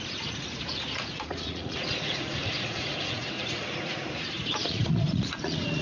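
Birds chirping, with a few sharp clicks. About four and a half seconds in, a low, uneven rumble starts and grows louder.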